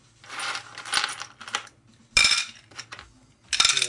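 Metal engine parts and hand tools being picked up and set down on a workbench: irregular clinking and clattering, with a sharp metallic clank a little over two seconds in and a ringing clatter near the end.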